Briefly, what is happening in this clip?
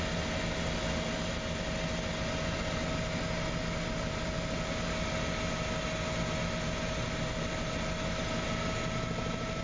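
Helicopter engine and rotor running steadily, heard from inside the cabin: a constant low drone with a steady high whine over it.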